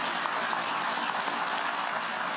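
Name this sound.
audience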